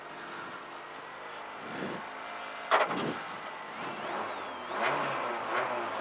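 Peugeot 208 R2 rally car's 1.6-litre four-cylinder engine idling, heard from inside the cabin, then revved: a sharp loud burst about three seconds in, followed by repeated blips with rising pitch.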